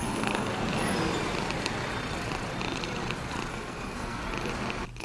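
Black cat purring steadily close to the microphone, with a few small clicks of licking as it grooms.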